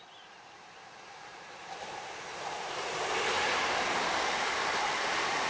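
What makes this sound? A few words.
electric train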